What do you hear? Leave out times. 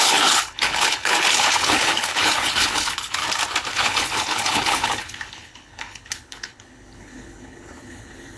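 Dry pasta poured from plastic packets into a pot of water, a dense rattling rush of pieces hitting the pot and the water with some bag crinkle.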